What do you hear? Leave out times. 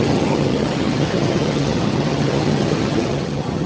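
Steady rush of a fast-flowing waterfall cascade.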